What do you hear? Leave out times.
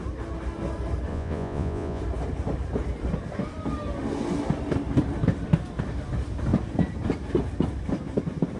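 Passenger train rolling along the track, heard from an open coach window: a steady rumble with the wheels clicking over rail joints.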